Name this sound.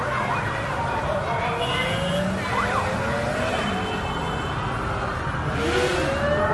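police siren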